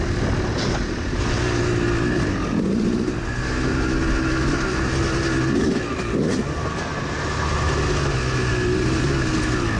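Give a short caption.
Yamaha YZ250 two-stroke single-cylinder dirt bike engine running under changing throttle while riding a dirt trail, the revs rising and falling.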